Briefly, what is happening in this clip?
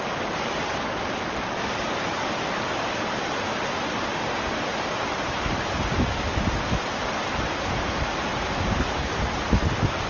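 Heavy rain falling steadily on a tent, a dense, even hiss.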